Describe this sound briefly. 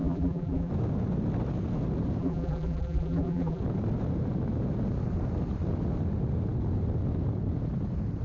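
Wind rushing over the microphone of a camera mounted on a hang glider in flight: a loud, steady rush of airflow.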